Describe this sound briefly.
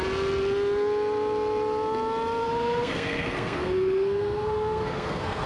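Onboard sound of a sport motorcycle at race pace. The engine note climbs under acceleration and falls back several times as the rider shifts and brakes, over a heavy rush of wind.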